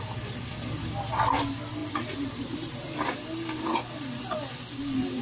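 A metal ladle stirring chicken pieces in a metal wok, scraping and knocking against the pan a few times. The loudest knock comes just under one and a half seconds in, while the chicken sizzles in the pan.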